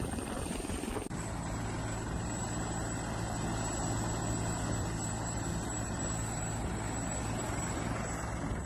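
Helicopter turbine and rotor noise. About a second in it switches abruptly to a steadier, humming run from a Turkish Coast Guard helicopter turning its rotor on the ground.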